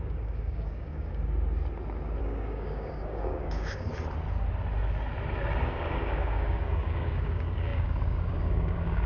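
Steady drone of an aircraft engine, swelling through the middle, with a brief sharp click about halfway through.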